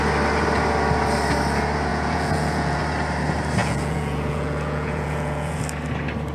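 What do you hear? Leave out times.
Diesel engine of a John Deere 310L backhoe loader running steadily at constant speed.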